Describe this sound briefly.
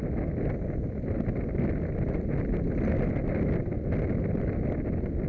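Loud, steady wind buffeting on the microphone, with faint scattered ticks and rattles.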